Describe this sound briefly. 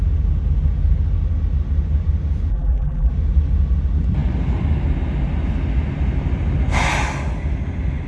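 Heavy diesel semi truck idling with a steady low rumble.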